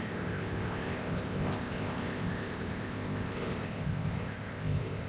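Snowmobile engine running steadily under way, heard from the rider's seat over a hiss of wind and snow; the engine note drops a little about four seconds in.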